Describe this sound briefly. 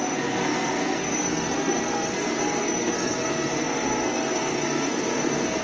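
CNC lathe running with its spindle and chuck turning, a steady whir with a constant high-pitched whine over it.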